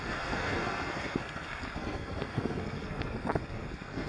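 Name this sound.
waves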